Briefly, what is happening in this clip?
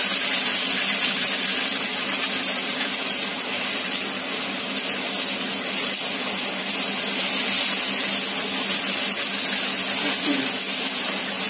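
Eggplant and green beans cooking in a wok, giving a steady hiss like water running, with a few small knocks.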